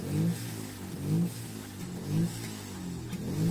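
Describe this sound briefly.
Suzuki 230 quad ATV engines, single-cylinder four-strokes, running and revved over and over.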